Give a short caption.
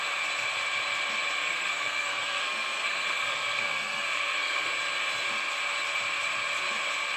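Drill press motor and spindle running steadily: an even mechanical whine made of several steady tones over a gear-like rattle.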